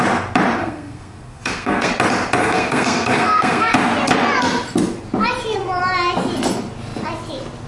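Hammers driving small nails into the wooden pieces of a birdhouse kit. There are two strikes, a short pause, then a quick run of strikes at about four or five a second. A child's wordless voice comes in briefly after the hammering stops.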